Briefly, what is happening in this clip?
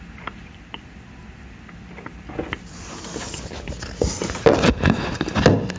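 Handling noise from the recording phone or camera as it is moved and set down.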